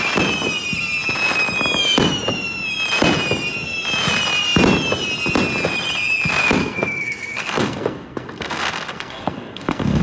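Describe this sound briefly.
A dense fireworks barrage: rapid crackling bangs and pops throughout.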